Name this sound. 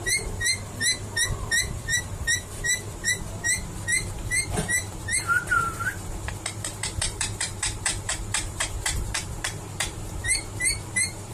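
parakeet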